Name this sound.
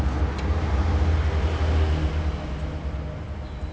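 vehicle engine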